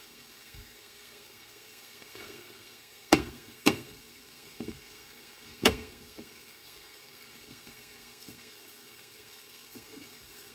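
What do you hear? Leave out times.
Hands kneading and pressing a ball of dough on a glass-ceramic cooktop: several sharp knocks against the glass, small clicks and rubbing.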